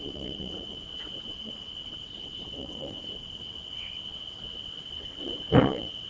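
Crickets trilling: one steady high-pitched tone, with a faint rapid ticking of another insect above it. A single sharp thump near the end.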